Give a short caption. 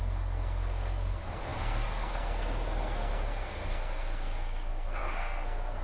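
Mercedes-Benz truck's diesel engine running steadily as the truck moves slowly, heard from inside the cab as a loud low hum.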